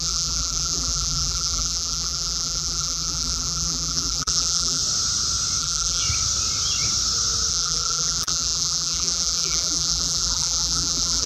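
Chorus of Brood X periodical cicadas: a steady, continuous high hiss with a lower steady drone beneath it, cutting out briefly twice. A few faint short chirps come over it about five and a half to six and a half seconds in.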